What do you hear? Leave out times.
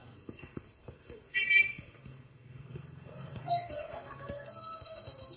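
Birds chirping.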